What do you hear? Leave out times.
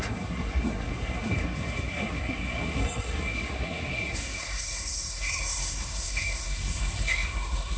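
Union Pacific diesel-electric freight locomotives rolling slowly past at close range.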